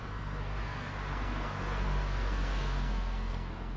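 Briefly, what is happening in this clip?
Street traffic.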